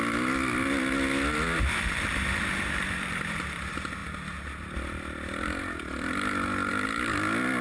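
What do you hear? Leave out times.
A 2007 Suzuki RM-Z450's four-stroke single-cylinder engine, revving up and falling off again and again through a lap of a dirt track. It is heard over a steady rush of wind on the helmet camera, with a few sharp low thumps.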